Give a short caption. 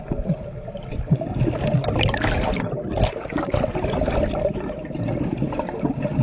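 Water gurgling and bubbling as heard underwater, with divers' exhaled air bubbles from their scuba regulators coming in irregular surges and sharp pops. A steady hum runs underneath.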